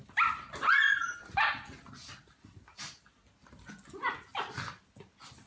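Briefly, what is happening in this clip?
Tibetan terrier barking playfully while wrestling with a cat, egging it on.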